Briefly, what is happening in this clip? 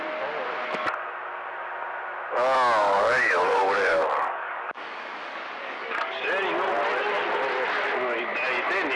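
CB radio receiver on channel 28 picking up distant skip: garbled, unintelligible voices breaking through static hiss, with steady whistle tones underneath.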